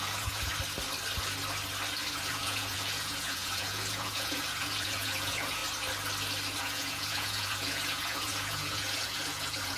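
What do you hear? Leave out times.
Aquarium water splashing and trickling from a filter return pouring in from above, with air-stone bubbles, as a steady hiss. Under it a steady low hum from a pump.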